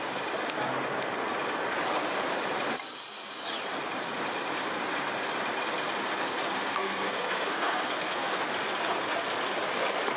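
Automatic carton palletizer and roller conveyors running: a steady mechanical clatter and rattle, with a short falling high squeal about three seconds in.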